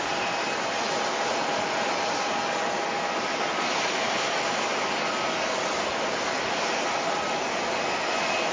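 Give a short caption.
Four-engine Airbus A340-300 jet airliner at climb power, a steady roar of its CFM56 turbofans.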